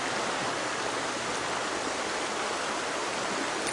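Shallow river running steadily over a stony bed, an even rushing of water.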